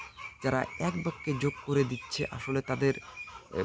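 Chickens clucking, mixed with short bursts of a man's voice.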